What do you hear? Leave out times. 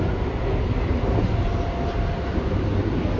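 Running sound of a Keio 8000 series electric train with Hitachi GTO-VVVF traction, heard from inside the car: steady wheel-on-rail and motor noise.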